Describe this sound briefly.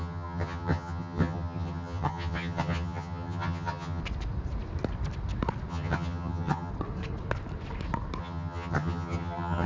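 Pickleball paddles striking the hollow plastic ball and the ball bouncing on the hard court: many sharp pops spread through the rally, with players' voices now and then.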